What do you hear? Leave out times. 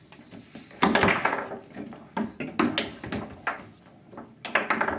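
Sharp clacks and thunks from play on a foosball table, about a dozen hits at irregular intervals.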